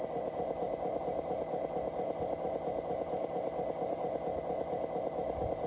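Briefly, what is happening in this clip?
Radio-controlled scale Hino 500 truck's drive running under load as it hauls a full trailer through loose dirt: a steady drone with a fast, regular pulse and a thin, high, steady whine.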